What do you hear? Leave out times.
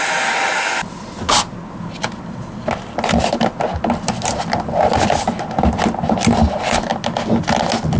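A glue brush stroking and dabbing adhesive onto rubber sole pieces and a shoe heel: many small scrapes and ticks.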